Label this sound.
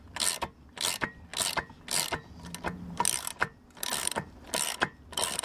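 ratchet wrench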